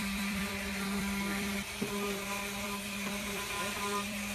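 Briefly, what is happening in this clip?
Handheld electric random orbit sander running steadily, lightly sanding painted wood to distress the finish.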